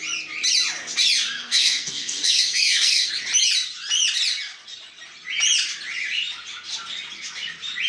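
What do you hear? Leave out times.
Chopi blackbirds calling and singing: a dense run of rapid chattering and whistled notes that keeps going with only brief lulls.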